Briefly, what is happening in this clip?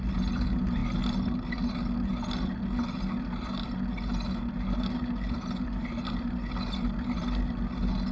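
Bicycle riding noise.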